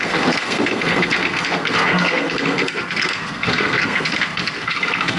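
A 15 mm wrench working the bolt of a ribbed-belt (serpentine) tensioner: a dense, irregular run of metallic clicks and scraping.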